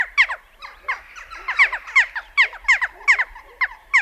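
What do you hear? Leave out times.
Common raven calling in two short bursts of croaks over a steady background hiss.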